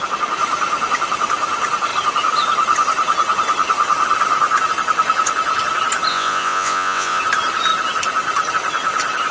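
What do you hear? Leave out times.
A chorus of calling animals.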